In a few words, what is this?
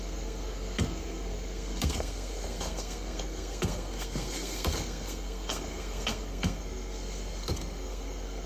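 magnet mechanism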